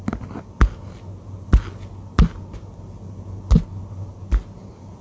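About six short, sharp taps and knocks, spaced irregularly about a second apart: fingers tapping and handling a smartphone right at its microphone.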